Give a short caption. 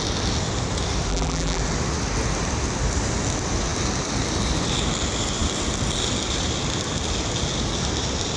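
Stick (SMAW) welding arc burning on a carbon steel pipe joint: a dense, even crackle that runs without a break as the electrode is fed along the root.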